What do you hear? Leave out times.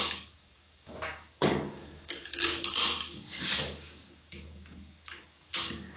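Metal pump and steel screws of a Nilfisk E 140.3 pressure washer being handled and fitted onto the motor: irregular clinks, knocks and scrapes of metal parts.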